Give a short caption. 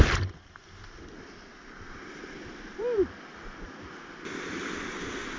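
Big whitewater rapids rushing and crashing around a kayak, picked up by a kayaker's helmet camera.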